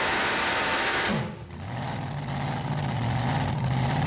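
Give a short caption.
A modified four-wheel-drive pulling truck's engine runs at full throttle under load.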